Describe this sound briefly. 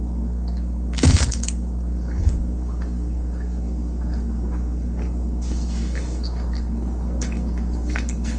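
A person chewing a bite of frosted chocolate brownie with candy sprinkles, with faint small wet clicks of the mouth, over a steady low electrical hum.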